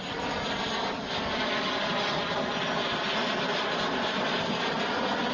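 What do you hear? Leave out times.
Fouga Magister's twin Turbomeca Marboré turbojets whining as the jet flies past overhead. The tone sweeps and shifts as it goes by, and the sound grows louder through the pass.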